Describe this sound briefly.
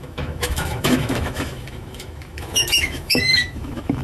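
Wooden nest box handled and opened, with rubbing and a few knocks.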